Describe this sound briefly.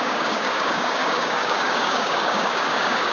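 Steady rushing of a small forest stream, its water pouring over a shallow riffle and through a beaver dam of sticks.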